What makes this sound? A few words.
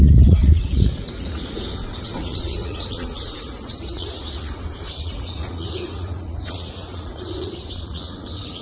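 birds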